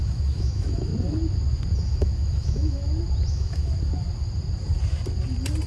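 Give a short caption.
Steady high-pitched insect chorus, chirring on without break. Underneath it runs a low rumble.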